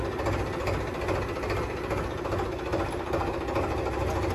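Farmtrac tractor's diesel engine running steadily, heard from the driver's seat, with a low, even rumble.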